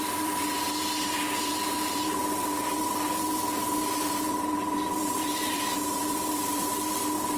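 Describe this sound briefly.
Airbrush spraying model paint, a steady air hiss in long spurts as the trigger is held.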